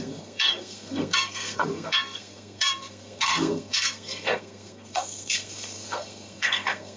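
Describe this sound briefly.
Slotted metal spatula scraping and tapping on a flat iron tawa, a dozen or so irregular strokes, while a paratha fries in butter with a steady sizzle underneath.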